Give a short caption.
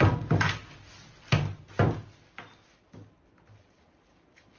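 Bubble wrap and plastic film crinkling and rustling as it is pulled open off steel linear rails, with knocks and thumps of the wrapped rails being rolled on the bench.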